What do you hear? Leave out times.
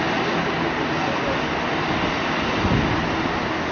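Heavy diesel excavator engine working steadily under load.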